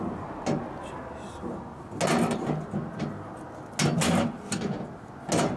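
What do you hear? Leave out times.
Sharp metal clicks and knocks from an outdoor electrical breaker panel being handled, its breaker switches and cover door.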